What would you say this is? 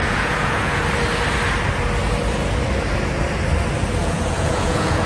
Sound effects > Vehicles
Sun Dec 21 2025
car, highway, road